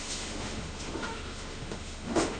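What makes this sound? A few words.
water tap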